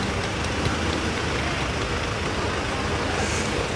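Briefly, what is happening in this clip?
Steady outdoor background noise: a low rumble with a hiss over it, with no distinct events.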